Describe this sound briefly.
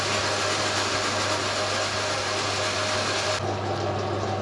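Metal lathe running steadily with a low motor hum while turning a B18 taper cone.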